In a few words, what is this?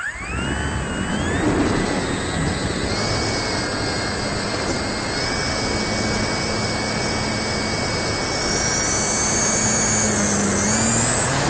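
RC plane motor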